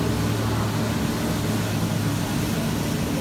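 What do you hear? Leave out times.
Olympia ice resurfacer's engine running steadily as the machine drives on the ice, a low hum over an even background hiss.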